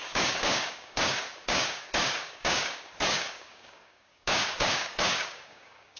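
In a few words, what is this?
handgun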